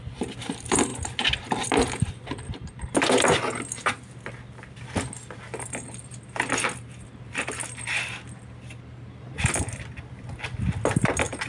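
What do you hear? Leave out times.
A kitten batting a small plastic toy ball around a cardboard box: irregular bursts of the ball rattling and rolling, with paws and claws scraping the cardboard.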